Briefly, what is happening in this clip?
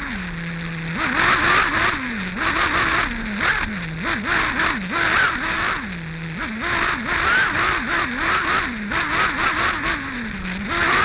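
Team Associated RC8B 1/8-scale nitro buggy's two-stroke glow engine, heard onboard, revving hard.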